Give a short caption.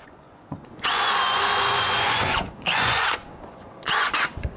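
Cordless drill spinning a quarter-inch Bosch Daredevil spade bit into a wooden stud. It starts with a couple of short trigger bursts.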